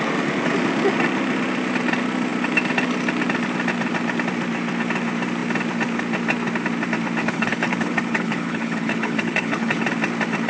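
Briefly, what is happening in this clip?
Snowmobile engine idling steadily while the sled sits stuck nose-down in deep snow.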